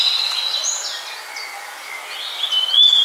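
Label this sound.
bird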